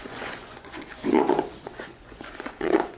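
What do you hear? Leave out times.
Zipper of a hard-shell suitcase being pulled shut around the packed case in several short pulls, with pauses between them.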